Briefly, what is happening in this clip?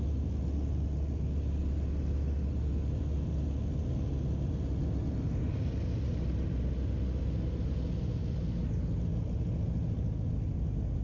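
Pitts S-1S biplane's piston engine and propeller droning steadily, heard from inside the open-framed cockpit with wind rushing past.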